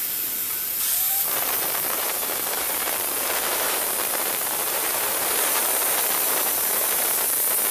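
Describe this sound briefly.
Hand-held electric marble cutter with a diamond blade sawing through a stone slab, a loud, steady gritty grinding.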